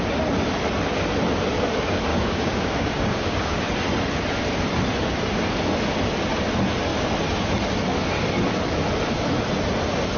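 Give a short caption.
Train ride behind Shay geared steam locomotive No. 11, heard from aboard: the locomotive working as it pulls the train away from the depot, mixed with the steady noise of the cars rolling on the rails.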